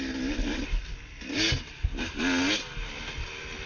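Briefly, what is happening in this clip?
Dirt bike engine with a Bill's Pipes aftermarket exhaust, revving up and down as the rider works the throttle on a tight woods trail.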